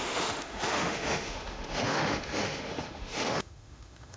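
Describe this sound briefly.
Black plastic garbage bag being shaken and flapped open.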